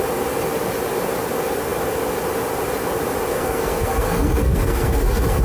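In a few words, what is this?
handling noise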